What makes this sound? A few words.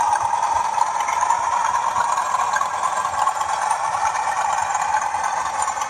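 model train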